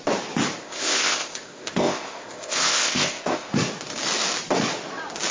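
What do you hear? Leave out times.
Aerial fireworks going off in rapid succession: a string of sharp bangs as shells burst, with a hiss between them.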